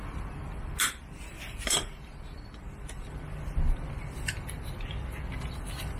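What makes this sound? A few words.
hand tools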